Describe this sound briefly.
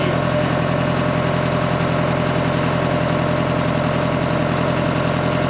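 Massey Ferguson 265's three-cylinder Perkins diesel engine idling steadily, warmed up after about ten minutes of running.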